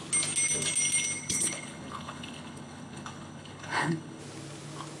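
Metal toy hardware jingling and ringing in several clinks over about a second and a half, as a parrot jostles the toys hanging from their chains and clips. A short, soft knock follows about three and a half seconds in.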